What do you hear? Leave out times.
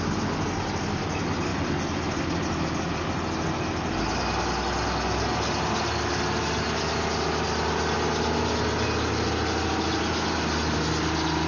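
Hyundai HL740-7 wheel loader's diesel engine running steadily.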